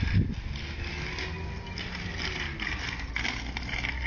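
A child's bicycle with training wheels rolling over rough concrete: a steady gritty rolling with small rattles and clicks. A low thump comes about a third of a second in.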